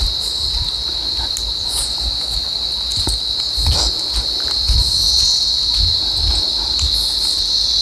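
Insects shrilling in one steady, high-pitched drone, with soft low thumps of footsteps.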